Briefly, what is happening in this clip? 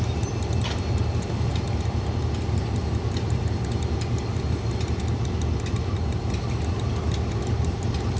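KiwiRail DX class diesel-electric locomotive idling with a steady low rumble as it turns slowly on a turntable.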